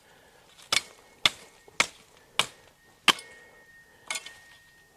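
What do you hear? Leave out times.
Cold Steel Special Forces Shovel's sharpened steel blade chopping through brush stems: about eight sharp, irregularly spaced chops.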